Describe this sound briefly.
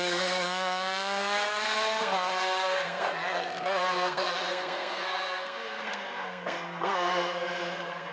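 Rally-style hatchback race car at full throttle on a hill climb.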